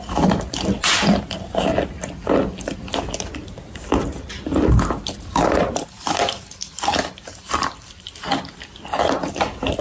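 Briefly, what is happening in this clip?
Close-miked biting and chewing of crunchy roasted grey pieces.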